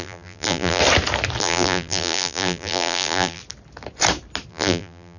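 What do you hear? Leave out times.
Glossy slime being pressed and kneaded by hand, giving wet, crackly squishing sounds.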